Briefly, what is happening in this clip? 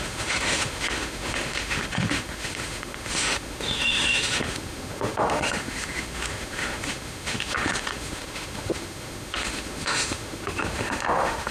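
Thin wooden strips and small wood blocks being set down, slid and shuffled on a workbench: irregular light clacks and knocks of wood on wood.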